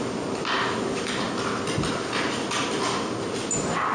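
Broom bristles sweeping a hardwood floor in a series of short, scratchy strokes, with the last ones the loudest.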